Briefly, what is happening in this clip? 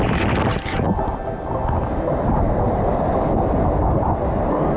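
Hot spring waterfall pouring directly onto the camera: a loud, crackling rush of falling water and spray.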